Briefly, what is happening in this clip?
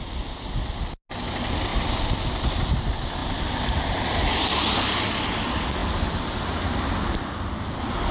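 Steady outdoor rumble of traffic and heavy-vehicle engines, with wind buffeting the microphone.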